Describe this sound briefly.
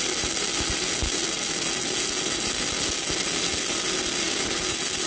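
Stick-welding (SMAW) arc crackling steadily with scattered sharp pops as tack welds are laid on a steel pipe-to-flange joint.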